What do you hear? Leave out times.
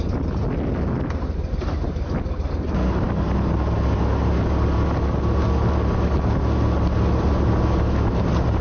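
Outboard motor running steadily as a small aluminum fishing boat travels on the river, with wind buffeting the microphone and water rushing past the hull.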